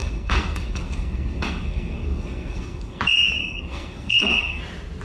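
Interval timer beeping three times, one second apart, counting down the end of a work interval. Before the beeps, a few dull thuds of a foot stomping on a carpeted floor.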